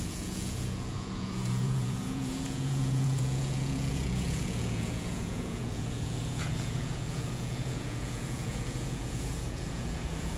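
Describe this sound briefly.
A plastic colander of winged termites being shaken to sift off their loose wings.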